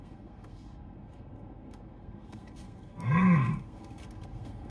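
A man chewing a mouthful of biscuit with faint mouth clicks, then one drawn-out 'mmm' of enjoyment, rising and falling in pitch, about three seconds in, over a steady low background hum.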